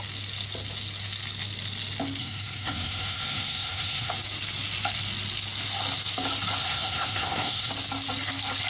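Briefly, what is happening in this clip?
Butter melting and sizzling in hot oil in a nonstick kadai, stirred with a spatula.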